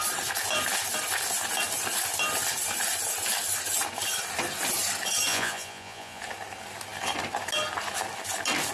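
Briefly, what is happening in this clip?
Ladle stirring and scraping around a stainless-steel pan of curdled milk cooking down, with frequent light clinks against the metal, over a sizzle.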